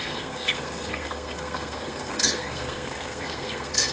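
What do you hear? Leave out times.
House sparrows chirping.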